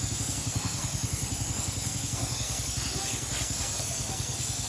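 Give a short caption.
Gravity-feed paint spray gun hissing steadily as it sprays paint onto motorcycle engine parts, with a steady low hum underneath.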